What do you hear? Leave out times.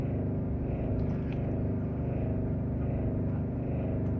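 Steady low machine hum.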